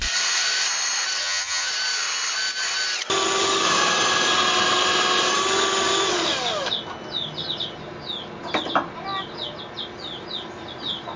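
Cordless drill boring through a thick wooden board, running steadily for several seconds, then its pitch falling as it winds down about six and a half seconds in. After that, birds chirping a few times a second.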